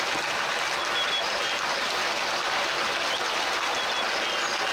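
Pool water splashing and lapping as a swimming polar bear stirs it: a steady wash of water noise.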